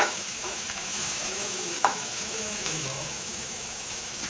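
Sliced onions, green chillies and curry leaves sizzling in hot oil in an aluminium pressure cooker on full flame, stirred with a spatula that clinks sharply against the pot twice.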